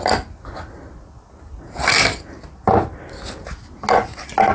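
Thick cardboard game tiles being handled and set down on a cardboard box lid: a handful of light, irregular taps and clicks, with one longer rustle a little before the middle.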